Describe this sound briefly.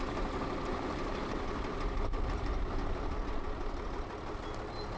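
Diesel bus idling steadily.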